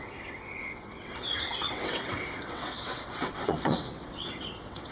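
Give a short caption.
A wide brush swabbing hot water onto thin plywood sheets: wet swishing strokes and splashing.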